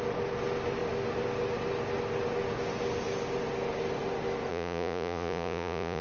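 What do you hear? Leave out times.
Mercedes-Benz O305 bus under way, heard from inside the cabin: the 200 hp OM407 diesel engine and W3D 080R three-speed automatic transmission running with a steady whine over road noise.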